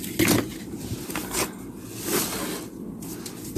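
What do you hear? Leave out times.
Photocards in plastic sleeves and a cardboard backing sheet being handled and laid down on a desk.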